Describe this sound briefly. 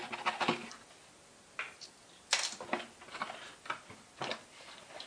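Cardboard box being handled by hand.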